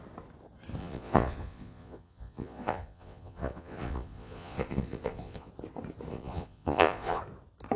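An oracle card deck being fetched and handled at a wooden desk: irregular soft knocks, taps and rustles of cards and their box, with a louder flurry of card handling near the end.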